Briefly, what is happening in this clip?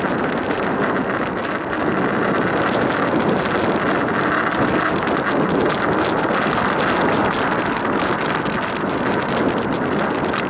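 Wind rushing over the microphone of a moving e-bike, a loud steady rush.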